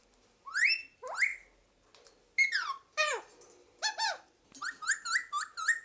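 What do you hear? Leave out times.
Alexandrine parakeet whistling: a string of short whistles that slide up and down in pitch, broken by a few bursts of harsh, raspy chatter.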